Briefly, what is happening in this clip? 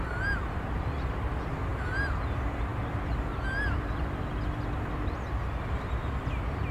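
Outdoor dawn ambience.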